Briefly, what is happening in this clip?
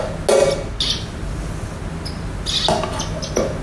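Small birds chirping in short, repeated high notes.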